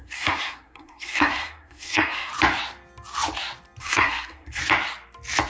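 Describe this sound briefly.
Chef's knife chopping onion on a bamboo cutting board.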